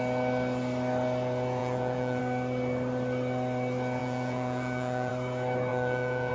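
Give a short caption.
Leaf blower running.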